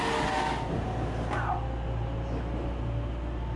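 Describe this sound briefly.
A passing train rushes by at speed, a loud steady rush with whining tones.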